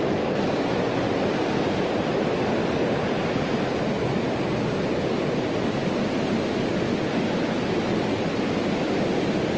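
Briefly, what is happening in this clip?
Waterfall pouring into its pool, a loud, steady rush of falling water; the fall is running high with a lot of water.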